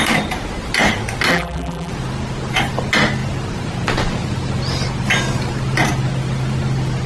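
Sharp little clicks and taps of a three-blade plastic propeller and its metal shaft being handled and set on a Du-Bro prop balancer, about eight of them at uneven intervals. A faint low hum sits beneath.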